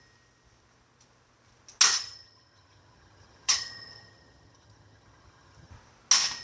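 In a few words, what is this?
toy blaster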